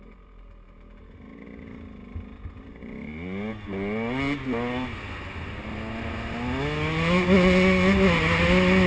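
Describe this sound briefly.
2008 KTM 125 EXC two-stroke single-cylinder dirt bike engine under way, heard from the rider's helmet.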